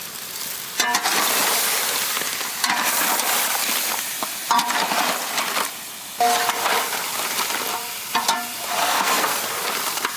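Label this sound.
frying food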